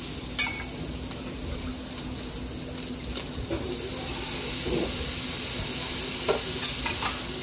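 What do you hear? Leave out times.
Offal (horumon) sizzling as it is stir-fried on a hot cooking plate, a steady hiss broken by sharp metal clicks and taps of utensils on the plate.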